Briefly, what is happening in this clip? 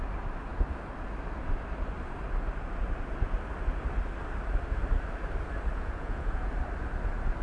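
Wind buffeting the microphone with a steady, uneven rumble, over the continuous wash of small waves breaking on a sandy beach.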